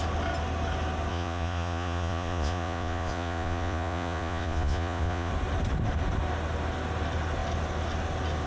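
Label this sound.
drill rig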